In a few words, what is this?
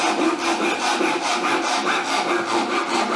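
hand saw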